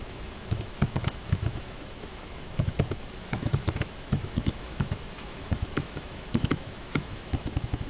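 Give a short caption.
Typing on a computer keyboard: irregular runs of key clicks and taps with short pauses between them.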